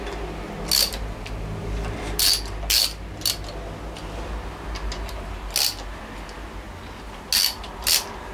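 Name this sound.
ratchet wrench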